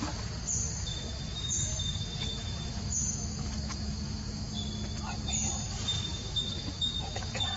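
Forest ambience: short, high, falling chirps repeat about once a second, with strings of a thin, steady, lower-pitched call between them, over a low steady rumble.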